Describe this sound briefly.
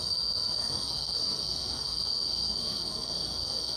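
Steady chorus of grass insects: a continuous high, finely pulsing trill with a fainter, higher band above it, going on without a break.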